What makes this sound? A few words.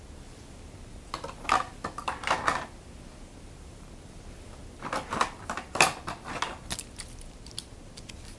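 cat toy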